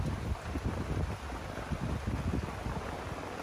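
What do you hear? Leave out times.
Wood fire burning under a large pot of simmering broth: a steady crackling hiss.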